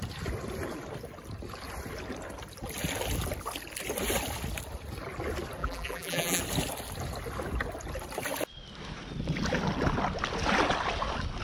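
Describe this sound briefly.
Kayak paddle strokes dipping and splashing through the water in a steady run, with wind rumbling on the microphone.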